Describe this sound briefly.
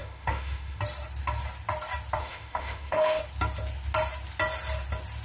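Repeated metallic knocks and scrapes as thick tomato sauce is worked out of a metal saucepan onto chicken in a frying pan.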